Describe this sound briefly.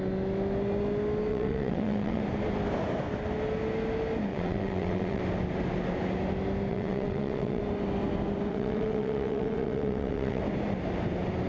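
Suzuki Bandit's inline-four engine running at road speed, heard from the rider's seat under heavy wind noise on the microphone.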